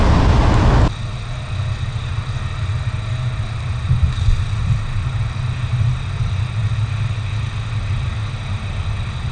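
Steady low rumble with hiss, picked up by an action camera's microphone inside a concrete culvert; a louder hiss cuts off abruptly about a second in and the low rumble goes on more quietly.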